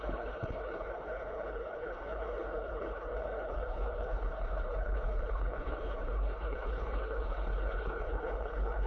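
Steady muffled underwater noise picked up by a submerged camera: a hiss with a low rumble beneath it and a couple of faint knocks.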